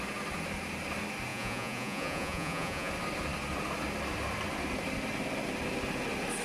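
Ninja Professional food processor running steadily on its slicing disc while a cucumber is pushed down the feed chute and sliced.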